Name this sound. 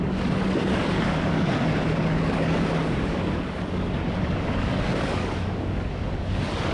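ocean waves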